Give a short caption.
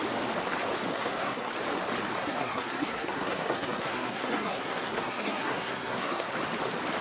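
Steady rushing sound of a flowing stream, an even hiss without breaks or changes, used as the sound bed of a subliminal affirmation track.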